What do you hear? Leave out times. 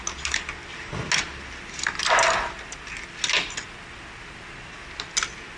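Irregular light clicks, taps and rustles of hands handling wiring and parts in a car's engine bay.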